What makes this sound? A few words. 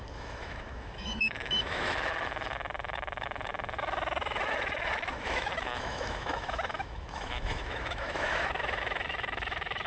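pinpointer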